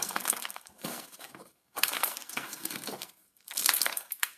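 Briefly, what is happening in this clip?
Bubbly slime made with glue, foaming soap and shaving foam being squeezed, stretched and folded by hand.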